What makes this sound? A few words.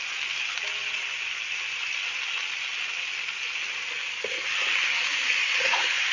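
frying food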